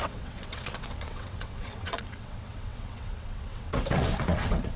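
Clicks and knocks of parts being handled on a dismantled window air conditioner unit, its sheet-metal housing and wiring being worked by hand over a steady low hum. About four seconds in comes a louder, half-second clatter with dull thuds.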